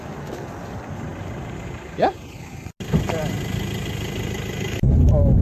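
Pickup truck's engine idling, heard close up from inside the cab once the camera goes in: low and faint at first, then suddenly much louder about four and a half seconds in.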